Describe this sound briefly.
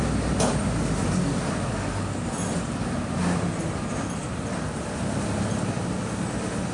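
Diesel engine of a 2007 Volvo B270F city bus running steadily as the bus drives, heard from inside the passenger cabin along with road noise and occasional knocks.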